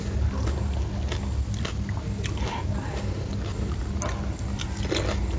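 Close-up crunching and chewing as crisp, hollow pani puri shells are bitten and eaten: irregular sharp crackles and wet mouth sounds over a low steady hum. Near the end a brief animal call sounds once.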